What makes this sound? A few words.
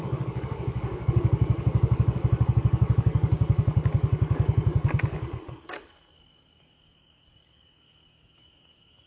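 motorcycle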